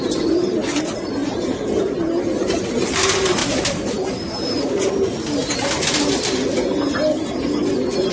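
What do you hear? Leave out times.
A loft full of domestic pigeons cooing, many voices overlapping in a steady low warbling chorus. A few brief rustling noises come now and then.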